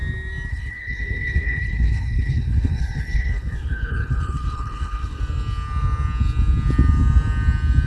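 Electric motor and propeller of the E-flite UMX Timber X RC plane whining overhead: a steady high whine that drops in pitch about three seconds in and then holds lower. A low rumble of wind on the microphone sits under it.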